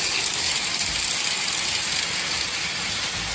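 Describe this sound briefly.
Märklin HO model trains running on vintage metal M-track: a steady clatter of small wheels over the rails and rail joints, with a running hiss.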